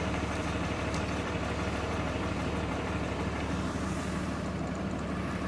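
Pickup truck engine idling steadily, heard from inside the cab.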